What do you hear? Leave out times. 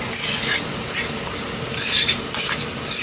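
Chicken pieces being stirred into a pan of frying onions and tomatoes with a plastic slotted spatula: a steady frying sizzle.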